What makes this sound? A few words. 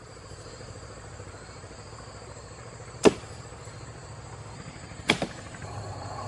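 insects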